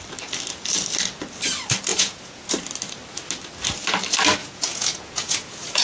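Rustling and light plastic clicks as a doll and a small plastic toy comb are handled and the doll's hair is combed. The loudest bursts come about four seconds in and again near the end.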